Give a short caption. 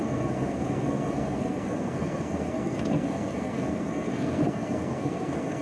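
UPS delivery truck's engine running under load as its rear wheels spin and churn through deep snow, with steady wind and road noise.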